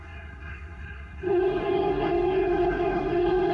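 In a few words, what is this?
train horn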